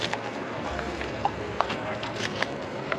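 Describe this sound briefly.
Kayak paddle strokes in lake water: a steady wash of splashing with many small drips and trickles.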